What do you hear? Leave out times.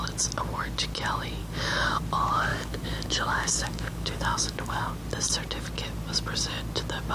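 Whispered speech: a soft, breathy voice talking in short runs of syllables with brief pauses.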